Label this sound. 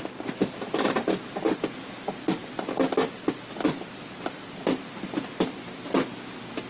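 clicks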